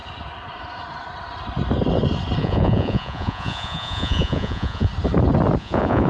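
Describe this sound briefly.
The LNER A3 Pacific steam locomotive Flying Scotsman, a three-cylinder engine, working under steam as it approaches and draws level.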